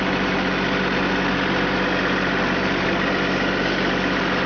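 Tractor engine running at a steady speed, with no change in pitch.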